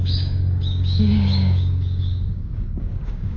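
A songbird chirping: a quick run of short, high notes through the first half, over a low steady hum that fades out about two and a half seconds in.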